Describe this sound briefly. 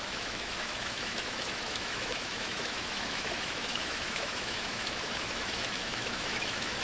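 Steady rush of water circulating and splashing in live-fish tanks, over a low pump hum.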